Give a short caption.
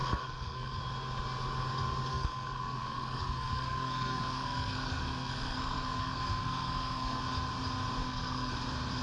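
Twin outboard motors of a fishing boat running steadily at cruising speed, a constant engine drone over the rush of wind and water from the boat's wake.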